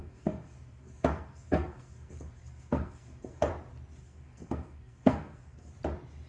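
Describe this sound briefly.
Bread dough being kneaded by hand in a stainless steel mixing bowl.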